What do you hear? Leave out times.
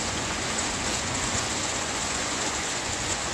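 Steady rain falling.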